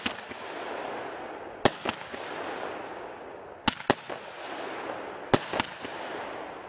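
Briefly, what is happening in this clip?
Weco Startrooper 30-shot consumer firework battery firing.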